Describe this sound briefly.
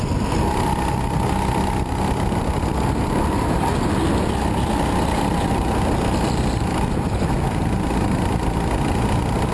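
Go-kart engine running hard from the driver's seat, its pitch rising and falling again and again as the kart brakes and accelerates through the corners, over a steady low rumble.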